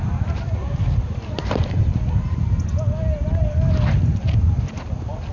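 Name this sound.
baseball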